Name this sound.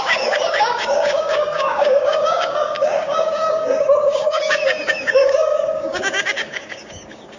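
laughter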